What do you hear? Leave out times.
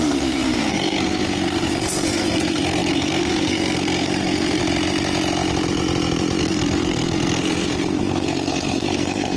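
Husqvarna 560 XP two-stroke chainsaw revving down to idle.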